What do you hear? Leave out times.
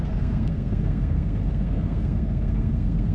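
Steady low rumble of a sailboat under way at about four knots, with wind buffeting the microphone.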